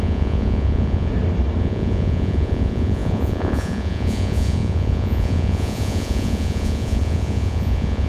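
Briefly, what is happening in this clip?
ÖBB double-deck passenger train approaching through a tunnel and running into an underground station. A low rumble builds as it nears.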